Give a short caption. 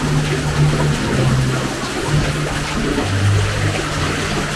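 Water running steadily, a continuous splashing trickle.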